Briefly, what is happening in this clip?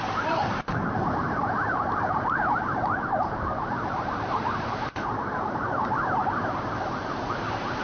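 Several sirens wailing at once, their pitches sweeping up and down and overlapping, over a low rumble.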